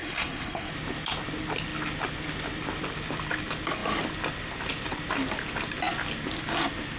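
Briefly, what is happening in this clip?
Soft, close chewing and wet mouth sounds of someone eating chili oil wontons, with scattered light clicks of chopsticks on a metal tray. The sound is quiet throughout.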